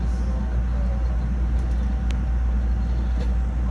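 CTA 'L' train running on elevated steel track, heard from inside the car: a steady deep rumble with a faint steady whine, and a single sharp click about two seconds in.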